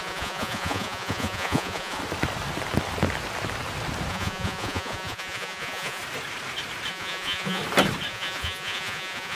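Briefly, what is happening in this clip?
Steady rain falling on open water and grass, with many small drop sounds.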